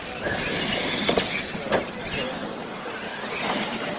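Radio-controlled retro monster trucks racing on a dirt track: a faint whine of electric motors rising and falling under the hiss and crunch of the tyres on dirt, with two sharp knocks about a second and two seconds in.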